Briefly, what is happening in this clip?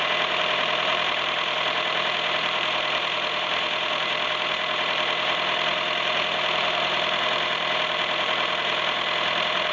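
1988 Dodge 2.2-litre turbocharged four-cylinder engine idling steadily at operating temperature.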